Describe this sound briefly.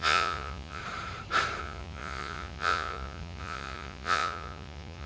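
Breathing, close up.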